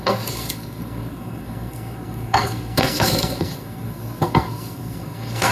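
Wooden spatula knocking and scraping against a metal pot while spreading cooked meat over rice: about six sharp knocks scattered through, the first the loudest.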